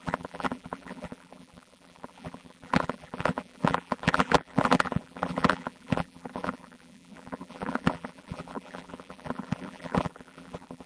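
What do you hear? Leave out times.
Mountain bike clattering down a dirt forest trail: a steady rumble of tyres and rattling parts, broken by clusters of sharp knocks over bumps and roots, several times over.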